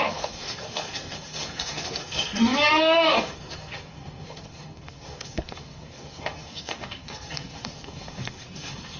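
A four-day-old goat kid bleating twice: a short bleat right at the start and a longer, louder one about two and a half seconds in, each rising and then falling in pitch. Faint scattered clicks follow.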